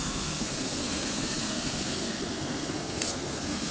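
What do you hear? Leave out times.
Water pouring from culvert pipes into a small stream, a steady loud rush of falling and churning water.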